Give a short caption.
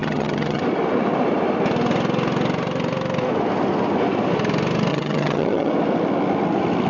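Go-kart engine running hard at close range, its pitch rising and falling as the kart speeds up and slows through the corners.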